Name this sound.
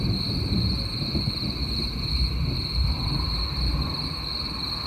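thunder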